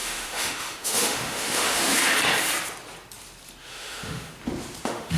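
Rucksack fabric rustling and rubbing as the pack is handled and pressed flat on a tabletop, in three swells of a second or so, then a few low thumps against the table in the second half.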